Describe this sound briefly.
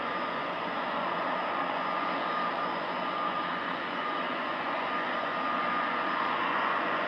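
Airbus A380's four jet engines at takeoff thrust as the airliner lifts off and climbs away: a steady rushing noise with a faint high whine held through it.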